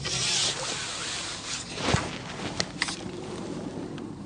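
Fishing tackle being handled as a landed carp is dealt with in the landing net: a short rush of noise at the start, one sharp knock about two seconds in, then a few light clicks.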